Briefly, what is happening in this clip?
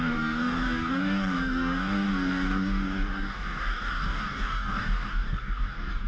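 KTM 350 EXC-F enduro bike's four-stroke single-cylinder engine revving up and down under hard riding, heard close from the bike.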